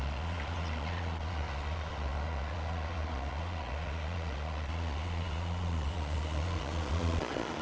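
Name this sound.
engine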